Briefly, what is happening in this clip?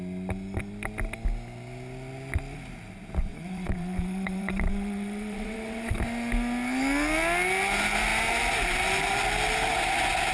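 Honda CBR600RR inline-four sport bike engine accelerating up through the gears, its pitch climbing and dropping back at each shift.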